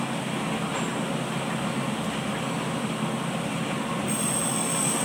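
Steady low mechanical drone of running machinery, with a faint high whine that cuts out at the start and comes back about three and a half seconds in.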